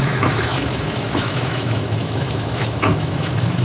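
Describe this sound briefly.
Whisked yogurt being stirred with a spatula into frying masala in a nonstick pan: a faint sizzle, with a few light knocks of the spatula against the pan.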